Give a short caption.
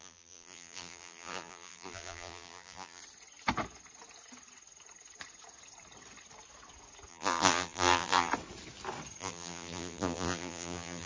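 Rustling among broad leaves and a knife cutting into thick, juicy elephant-ear (taro) stalks.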